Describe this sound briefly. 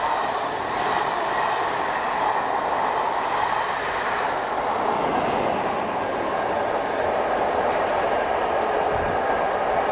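Steam locomotive hauling a train of coaches past at speed.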